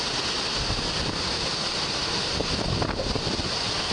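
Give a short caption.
Thunderstorm with driving rain and high wind.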